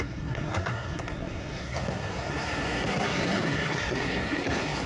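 Skateboard wheels rolling over concrete, with several sharp clacks of the board hitting the ground, the loudest near the end.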